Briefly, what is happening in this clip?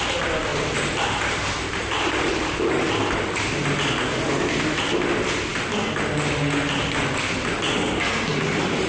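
Table tennis balls being hit in a multi-ball drill: a steady run of sharp clicks as a paddle strikes each ball and the ball bounces on the table.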